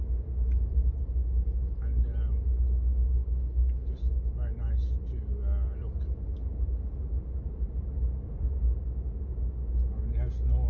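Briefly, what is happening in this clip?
A car driving along a road, heard from inside the cabin: a steady, loud low rumble of engine and tyre noise.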